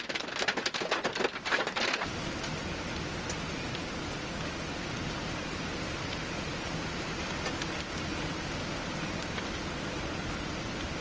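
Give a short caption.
Large hail pelting down, a dense clatter of sharp impacts.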